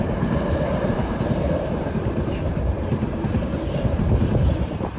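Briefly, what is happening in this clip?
Intermodal container wagons of a freight train rolling past, a loud steady rumble of wheels on the rails.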